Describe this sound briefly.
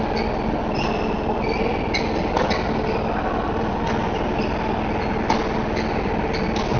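Badminton play: a handful of sharp racket-on-shuttlecock hits and short, high shoe squeaks on the court floor, spaced irregularly over a steady hum of hall noise.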